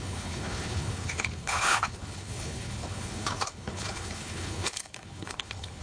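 Steady low background hum with brief handling noises: a short rustle about one and a half seconds in and a few light clicks later on, as small plastic model parts are handled in the fingers.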